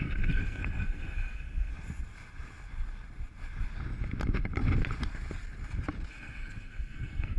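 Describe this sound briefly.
Skis scraping and sliding over snow on a steep descent, swelling with each turn, with wind buffeting the camera microphone and scattered sharp clicks.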